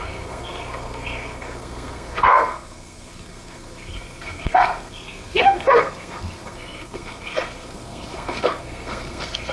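A dog barking in short, sharp barks: a loud one about two seconds in, a run of three more in the middle, and fainter ones after.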